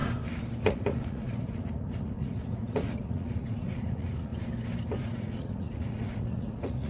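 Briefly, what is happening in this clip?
A rag wiping the oil filter mounting surface under the car: faint rubbing with a few sharp clicks and taps.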